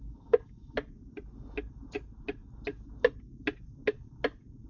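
A utensil knocking against a plastic mixing bowl as the egg and cream mixture is scraped out into the casserole pan: about a dozen sharp clicks at an even two or three a second, stopping just before the end.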